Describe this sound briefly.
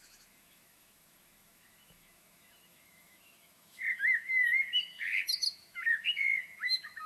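Eurasian blackbird singing.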